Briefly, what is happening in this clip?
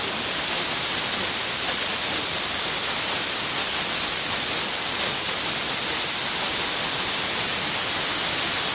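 FM radio receiver tuned to 56.4 MHz giving a steady hiss of static, with no programme audible: the long-distance F2-layer signal has faded down into the noise.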